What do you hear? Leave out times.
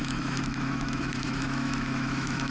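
Onboard sound of a formula single-seater's engine under throttle in the wet, its pitch climbing slowly down a straight.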